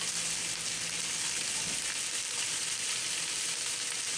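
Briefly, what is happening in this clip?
Two New York strip steaks and chopped garlic sizzling steadily in a hot pan, with a few faint clicks.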